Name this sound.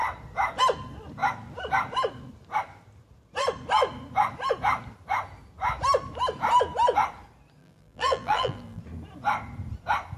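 dog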